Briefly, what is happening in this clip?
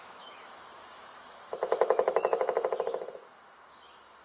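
Woodland birds.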